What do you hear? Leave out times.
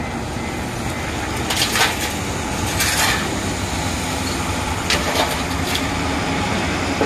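Construction-site machinery.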